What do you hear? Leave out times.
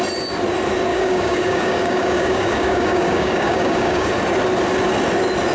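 Loaded tank cars of a freight train rolling past with steady wheel squeal: several held tones over the rumble of the wheels. Now and then a faint click comes as wheels cross rail joints.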